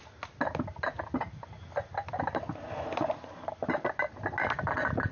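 Glazed ceramic cooking pots clinking and knocking against each other and being set down on a wooden table: a quick run of sharp knocks, some with a short ringing clink, busiest and loudest in the second half.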